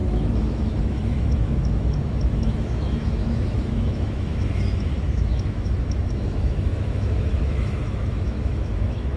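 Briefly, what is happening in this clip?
Steady low hum and rumble of background equipment, with small birds chirping on and off and a faint, fast, regular high ticking through most of it.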